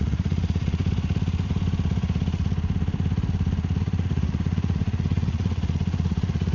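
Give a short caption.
ATV engine running steadily at an even pitch.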